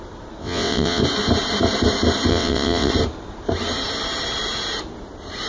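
Cordless drill running in three bursts at a deck board's screws: the first, a couple of seconds long, with a rapid knocking about five times a second over the motor whine, then two shorter steady runs.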